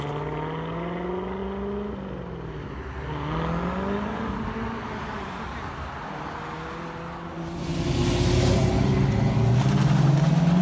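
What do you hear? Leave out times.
C7 Corvette V8 exhaust accelerating away, its pitch climbing and dropping back several times as it shifts up through the gears.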